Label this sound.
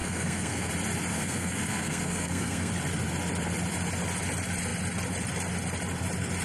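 combine harvester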